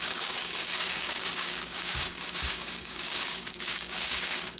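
Clear plastic bag of diamond-painting drill packets crinkling and rustling as it is folded and squeezed by hand. Two sharp knocks about half a second apart come a little over two seconds in.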